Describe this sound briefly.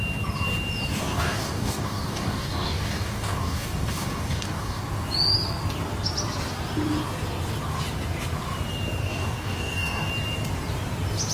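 Chickens clucking and birds calling.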